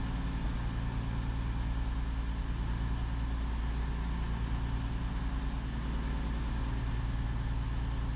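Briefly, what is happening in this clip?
Class 222 Meridian diesel multiple unit pulling away under power, its underfloor diesel engines running hard.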